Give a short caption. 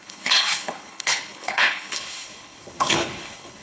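Broth vegetables (potato, carrot, onion) handled and dropped into a stainless steel pot of water: a handful of short, sharp knocks and clatters.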